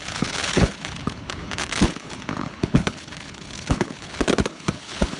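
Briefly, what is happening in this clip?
Aerial fireworks going off in a continuous rapid barrage: many sharp bangs, some very loud, over a dense stream of smaller pops and crackling.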